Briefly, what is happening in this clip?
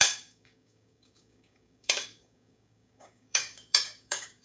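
A metal spoon clinking and scraping against a bowl as tuna salad is scooped out and spread onto bagel halves: irregular sharp clinks with quiet gaps between them.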